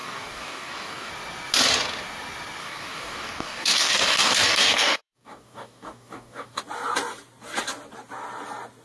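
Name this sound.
printer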